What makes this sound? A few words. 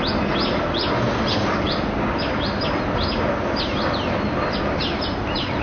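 bird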